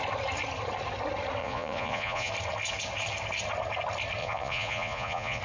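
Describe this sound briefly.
Espresso machine steam wand frothing milk in a stainless steel pitcher.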